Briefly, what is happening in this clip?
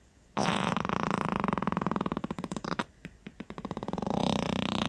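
Human farts in a series.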